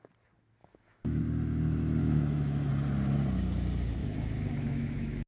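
A motor vehicle's engine running close by. It starts abruptly about a second in, its pitch drops partway through, and it cuts off suddenly near the end. Faint footsteps on a dirt track come before it.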